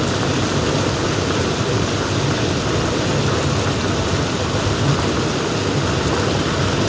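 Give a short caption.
Heavy rain falling steadily on a paved street and parked cars, a continuous even hiss of rain that does not let up.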